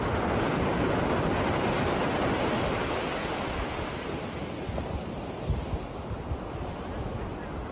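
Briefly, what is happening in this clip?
Ocean waves breaking and washing up on a sandy beach.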